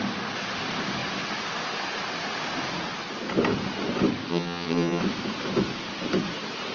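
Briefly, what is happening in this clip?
Manai Falls pouring into the gorge pool: a steady rush of falling water.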